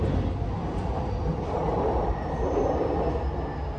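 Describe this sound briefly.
E233-5000 series electric train running, heard from inside the car: steady wheel and rail rumble.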